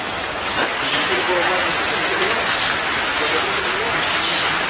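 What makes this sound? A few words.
insects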